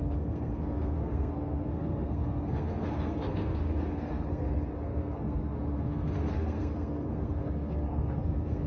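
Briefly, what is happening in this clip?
Alexander Dennis Enviro500 MMC double-decker bus heard from inside the cabin while running: a steady rumble of engine and road noise with a constant droning note, and a few faint rattles.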